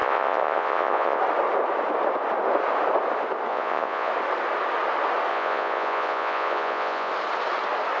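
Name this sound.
rain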